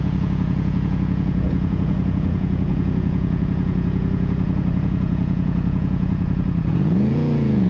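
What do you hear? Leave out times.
Yamaha MT-10 SP's crossplane inline-four engine running steadily at low speed.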